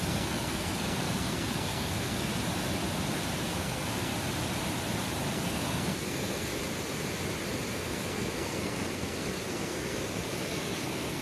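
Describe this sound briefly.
Muddy stream in flood after the first heavy rain, rushing and churning over its bed: a loud, steady rush of turbulent water.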